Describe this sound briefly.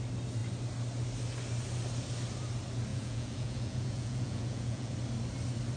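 Paint booth ventilation running with a steady low hum.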